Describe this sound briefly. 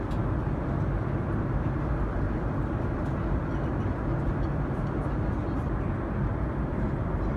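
Steady in-flight cabin noise of a Boeing 787-9 airliner at cruise: the even low rush of engines and airflow heard from a passenger seat.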